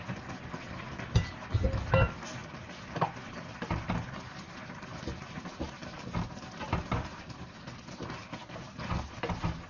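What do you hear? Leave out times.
Wooden spoon stirring thick risotto in an enamelled cast-iron braiser: irregular soft scrapes and taps against the pan.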